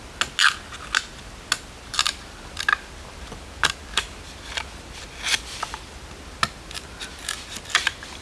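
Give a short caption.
A large knife cutting and splitting a green bamboo tube: sharp, irregular clicks and cracks as the blade bites and shaves the bamboo, some in quick clusters.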